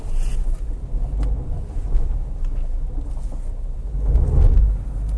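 2016 Subaru Forester's 2.5 L boxer four-cylinder working under load as the car crawls up a steep gravel slope, a low rumble with faint gravel crackles that swells about four and a half seconds in. The brake-based all-wheel-drive traction system is braking a spinning wheel so that the other side can put down power.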